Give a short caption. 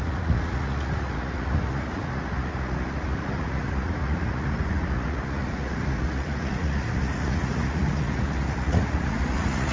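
Steady outdoor rushing noise with wind buffeting the microphone, rumbling unevenly, and a few faint knocks.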